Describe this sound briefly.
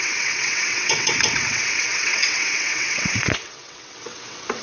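Chopped onion and spices sizzling in oil and butter in a pot, with a few sharp knocks of a wooden spoon against the pot.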